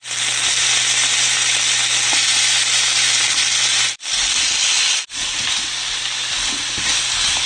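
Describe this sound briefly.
Pork belly slices sizzling steadily in a hot nonstick frying pan as they are turned with tongs.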